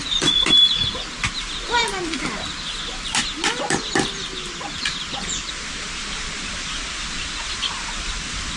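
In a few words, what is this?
chicken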